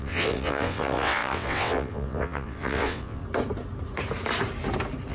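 A stiff printed paper sheet rustling and crinkling as it is held and bent, with several light clicks in the second half.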